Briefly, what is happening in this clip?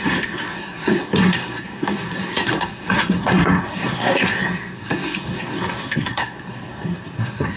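Wooden spoon stirring thick tomato stew with chicken in a pot: irregular wet squelching and slopping, with louder sharp knocks of the spoon now and then.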